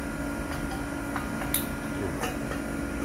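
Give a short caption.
A steady low mechanical hum with a thin high tone, and a few faint scattered clicks and ticks.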